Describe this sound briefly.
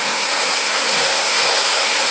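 Vacuum-cleaner motor with a CD taped to its shaft switching on with a click and spinning up.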